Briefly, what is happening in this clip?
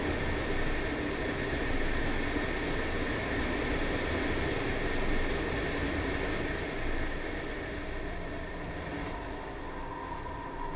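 Honda Civic's B18C4 1.8-litre four-cylinder engine running under load at track speed, heard with steady wind and road noise on an outside-mounted camera.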